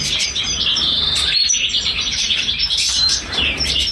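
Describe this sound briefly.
A flock of European goldfinches calling and twittering, with many short chirps overlapping without a break.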